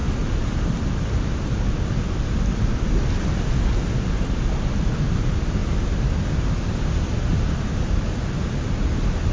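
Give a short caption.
Steady low rumbling hiss of an indoor swimming-pool hall, with no distinct events.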